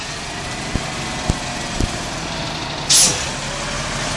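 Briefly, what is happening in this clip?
Heil Rapid Rail side-load garbage truck running.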